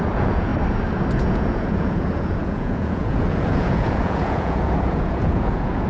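Outdoor city street ambience: a steady low rumble of traffic with no distinct events.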